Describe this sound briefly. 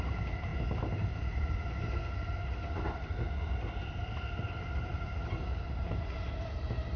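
JR E233-1000 series electric train heard from the front cab: a steady multi-tone whine from the traction motors over the low rumble of the wheels on rail.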